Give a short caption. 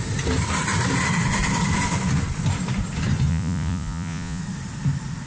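A miniature De Winton vertical-boiler steam locomotive hisses steam as it pulls away, with scattered clicks from its wheels on the track. It fades steadily as it moves off.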